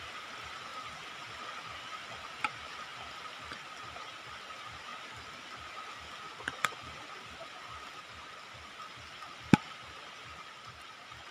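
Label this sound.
ambient noise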